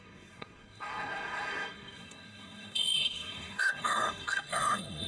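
Plastic trumpet horn on a child's bicycle sounding several times. There is a steady toot about a second in, then a short, loud blast at about three seconds, then a few quick squeaky notes that bend up and down.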